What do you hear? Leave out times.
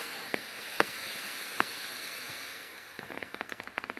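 Air hissing out of an inflatable vinyl air mattress's valve as it is pressed down to deflate, with crackling and crinkling of the vinyl under the hand.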